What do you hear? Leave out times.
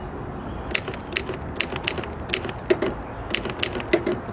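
1934 Olivetti M40 manual desk typewriter being typed on: sharp, irregular clacks of the typebars striking the paper, in quick runs separated by short pauses.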